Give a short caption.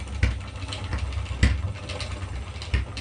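Wooden treadle spinning wheel turning as it is pedalled.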